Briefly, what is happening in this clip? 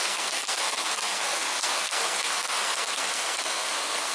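Light rain falling steadily: a soft, even hiss with many sharp individual drop taps scattered through it.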